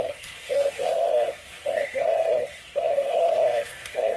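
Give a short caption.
Spotted dove cooing.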